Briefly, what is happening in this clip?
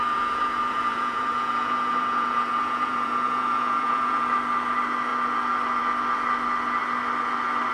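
Hornby Eurostar model's DCC sound chip playing a recorded Eurostar rounding a curve: a steady, high flange squeal over the hiss of the carriage air conditioning, growing a little louder as the model approaches.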